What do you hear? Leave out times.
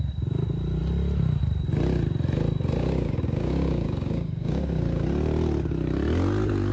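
Dirt bike engine revving hard and unevenly as the bike claws through deep mud.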